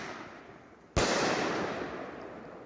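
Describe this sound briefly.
A 16-shot 500-gram consumer fireworks cake firing.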